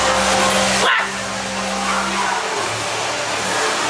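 Haunted-maze soundtrack effects: a held low drone tone under dense, harsh effect noise. A sharp break comes about a second in, and the drone stops about two and a half seconds in.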